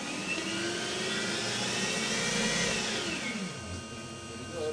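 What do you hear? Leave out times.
The electric drive motor and ZF 5HP24 automatic gearbox of a BMW 840Ci EV conversion, driving a raised wheel.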